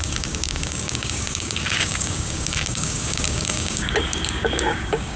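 Fennel seeds and dried red chillies crackling in hot oil, with irregular sharp pops several times a second over a faint sizzle.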